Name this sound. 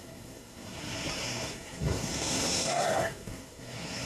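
breathing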